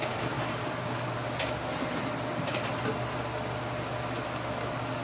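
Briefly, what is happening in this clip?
Steady drone and hum of a pilot boat's engines heard inside the wheelhouse, with a few scattered light ticks.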